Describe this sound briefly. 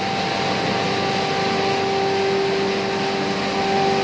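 ACM (air classifier mill) pulverizer plant running steadily while grinding maize into powder: a constant machine drone with a steady hum over a rushing noise.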